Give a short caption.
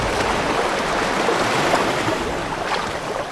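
A wave of surf washing up the sand at the water's edge.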